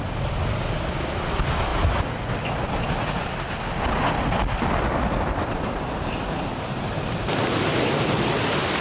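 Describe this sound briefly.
Continuous heavy rumbling roar of a reinforced-concrete hyperbolic cooling tower collapsing after its implosion, with wind buffeting the microphone.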